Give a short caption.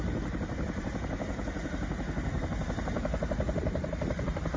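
CH-47 Chinook tandem-rotor helicopter hovering low over water: a heavy, rapid rotor beat mixed with the rush of rotor wash.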